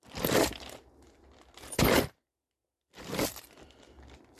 Sound effects > Objects / House appliances
FOLYProp Money Bag, Drop, Pick Up, Shaking Nicholas Judy TDC
A money bag dropping, picking up and shaking.